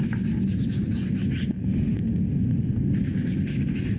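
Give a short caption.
Paintbrush bristles scrubbing back and forth across cotton fabric in quick strokes, in two runs.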